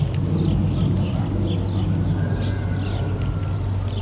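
Small birds chirping and twittering repeatedly in the background over a steady low hum.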